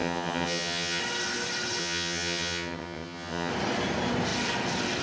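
Sawmill headrig with a large circular main saw and a smaller top saw running and cutting through a log, a steady machine hum and whine under a hissing cut. The high cutting hiss fades briefly about two and a half seconds in, then comes back.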